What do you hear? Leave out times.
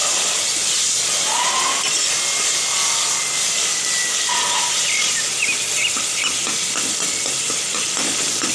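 Chopped onions, tomatoes and peppers sizzling in oil in an aluminium pot, while a spoon stirs and scrapes through them with frequent clicks against the metal.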